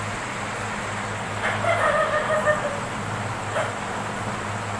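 A faint animal call: one drawn-out, slightly wavering note lasting about a second, heard about one and a half seconds in over a steady low hum.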